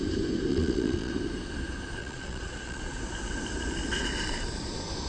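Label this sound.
model train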